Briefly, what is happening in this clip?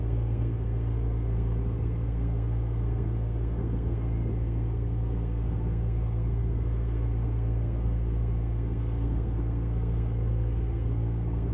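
Fishing boat's engine running steadily, an even, loud rumble, with a few faint knocks over it.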